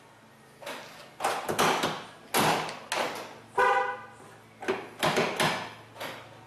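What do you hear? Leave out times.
1999 Chevrolet Tahoe's power door locks clunking again and again as they are cycled, with two short horn chirps, the lock confirmation from the keyless remote. The locks now work, the worn-out rear door lock actuator having been replaced.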